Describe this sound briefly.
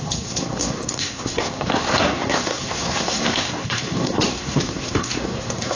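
A domestic cat purring steadily while it paws at a paper bag.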